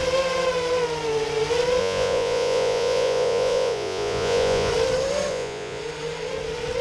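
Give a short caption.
Small FPV quadcopter's electric motors and propellers whining.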